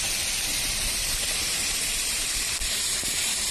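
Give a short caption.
Steady high hiss of outdoor daytime ambience on a wooded hillside.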